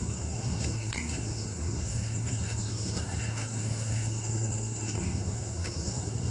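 Outdoor garden ambience: insects and birds calling over a steady background, with one sharp click about half a second in.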